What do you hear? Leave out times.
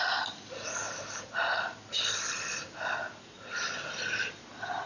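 Close-miked breathing: a run of about eight short, sharp sniffs and puffs of breath in uneven succession.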